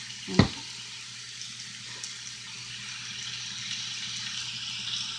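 Pork chunks sizzling in a hot cast-iron skillet, a steady hiss that builds slightly, with one sharp knock about half a second in.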